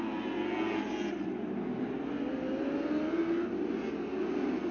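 Lightning sprint race cars running on a dirt oval, several engines at high revs, their pitch rising and falling as the cars work through the turns.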